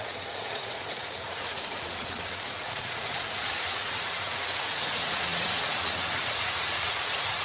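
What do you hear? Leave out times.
Many OO gauge model trains running on the layout at once: a steady running noise of their small electric motors and wheels on the track.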